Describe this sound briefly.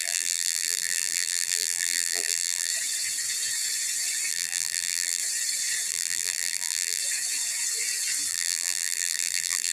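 Whole chicken deep-frying in hot oil in a pot.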